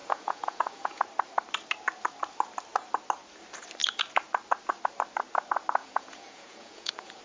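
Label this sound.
parakeet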